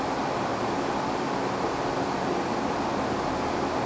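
Small window air conditioner, converted into a ducted package unit, running steadily in cooling: an even rush of its blower and compressor with air moving through the ducts.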